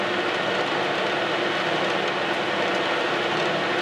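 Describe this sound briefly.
Metal lathe running under power while its tool turns down a metal shaft, a steady machine sound with several held tones and no pauses.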